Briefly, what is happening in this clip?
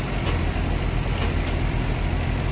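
Diesel engines of construction machinery, a tractor at a concrete pan mixer and a tracked excavator, running steadily with a deep hum.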